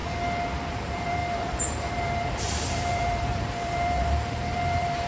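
Level-crossing warning alarm sounding one steady high tone without a break, over the low rumble of waiting traffic.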